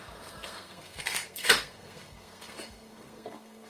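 Short handling sounds of shadow foam and steel spanners: a brief rustle and then a sharp click a little under two seconds in, with faint scraping otherwise, as cut foam strips are pulled out and spanners are pressed into the slots.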